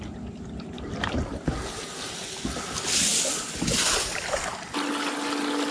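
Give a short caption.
Leafy cut branches rustling and splashing in short bursts as they are handled and pushed over the side of a boat, with sharp knocks of wood against the hull.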